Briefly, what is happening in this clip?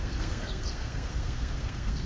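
Outdoor walking ambience: a steady low rumble under light footsteps, with scattered short, high bird chirps.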